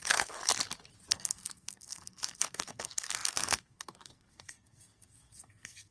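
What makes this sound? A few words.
foil wrapper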